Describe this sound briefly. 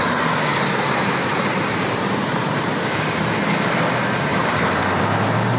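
Road traffic on an adjacent street: a steady hum of passing cars.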